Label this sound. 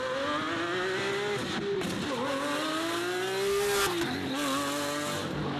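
car exhaust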